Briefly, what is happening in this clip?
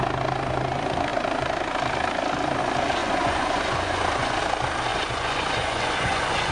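Helicopter running steadily as it comes in low to land, its rotor and engine noise dense and even.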